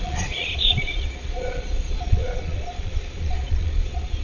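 Birds chirping briefly, about half a second in and again near the end, over a short low call repeated about twice a second and a low flickering rumble.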